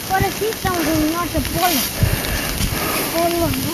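A high-pitched voice speaking in short phrases, with faint steps through deep snow.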